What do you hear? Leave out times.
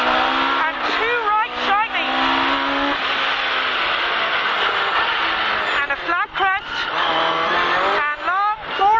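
Rally car engine heard from inside the cockpit, revving hard at full throttle along a stage. The pitch climbs and drops again and again as the driver changes gear.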